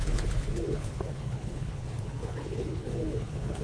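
Domestic pigeons cooing, a few soft low coos over a steady low hum.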